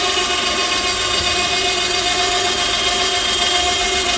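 Cordless power drill fitted to a small trailer-mounted crane, running at one steady speed to drive the hoist that lowers the load: a steady motor whine with several held tones.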